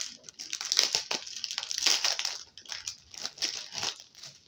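Small clear plastic bags of diamond-painting rhinestones crinkling as they are handled, a busy crackle that thins out near the end.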